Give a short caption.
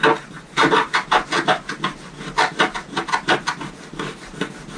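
Wooden stylus scratching the black coating off a scratch-art card in quick, short strokes, in several bursts broken by brief pauses.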